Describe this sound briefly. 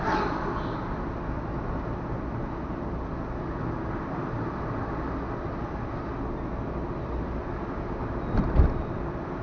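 A car driving on a road: steady engine and tyre rumble.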